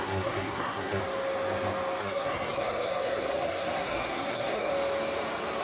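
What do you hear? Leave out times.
Vax Platinum Power Max upright carpet washer's motor running steadily, with a constant whine over a rushing suction noise.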